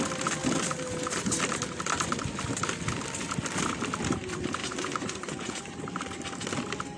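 Mobility scooter rolling slowly, about 3 mph, along a dirt and gravel path: the tyres crackle and crunch over grit and twigs, over a faint electric motor whine that shifts a little in pitch.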